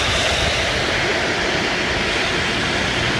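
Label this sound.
wind noise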